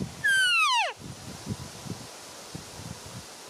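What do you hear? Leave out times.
Elk calling.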